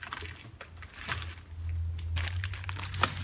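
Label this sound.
plastic bag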